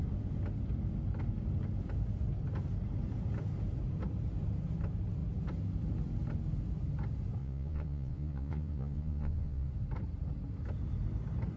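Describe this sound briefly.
Truck engine running steadily with tyre and road noise on a wet highway, heard from inside the cab.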